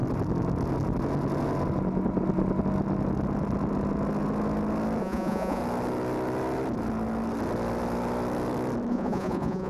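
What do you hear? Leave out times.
KTM 1290 Super Duke R's V-twin engine pulling hard, its pitch rising under acceleration and easing off through the corner.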